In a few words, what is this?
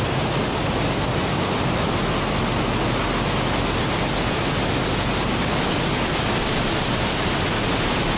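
noise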